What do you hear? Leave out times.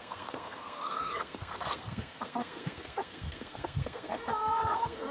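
Backyard chickens clucking and making short calls while they eat, with scattered sharp pecking taps.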